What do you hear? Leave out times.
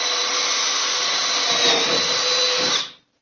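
Milwaukee M18 cordless drill running.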